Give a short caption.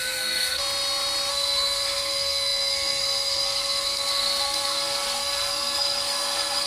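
Electric meat grinder running steadily with a high motor whine as it grinds raw meat.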